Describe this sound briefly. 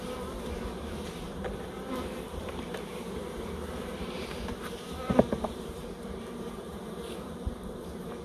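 Steady buzzing hum of honey bees flying around an opened hive.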